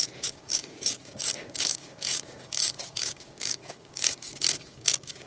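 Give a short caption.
Hand ratchet on a spark plug socket clicking in quick, uneven runs as it is swung back and forth to unscrew a tight spark plug from a 2.0 TSI engine's cylinder head.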